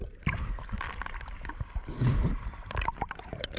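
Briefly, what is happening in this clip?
Water sloshing and gurgling against the camera, with irregular knocks and splashes over a steady hum.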